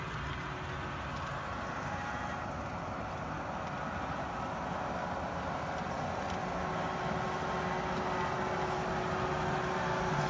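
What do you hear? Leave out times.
Skid steer loader working a dozer blade.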